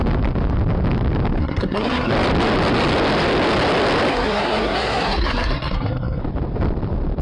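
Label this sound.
car wind noise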